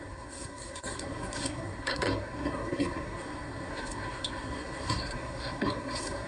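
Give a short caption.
Soft handling noises as a slice of cake is lifted off a wooden board with a knife and held up: four scattered short taps and clicks over a faint hiss.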